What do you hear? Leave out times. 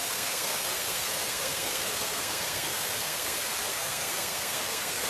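Safety valves of LNER Class A4 Pacific 60019 Bittern blowing off: a loud, steady hiss of escaping steam, the sign that the boiler has reached full working pressure.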